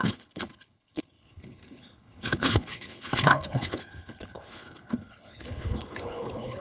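Polystyrene foam packing being handled in a walk-behind tractor's sheet-metal battery box: a few knocks and rubbing sounds, then thin squeaks from about three and a half seconds in as the foam rubs against the metal.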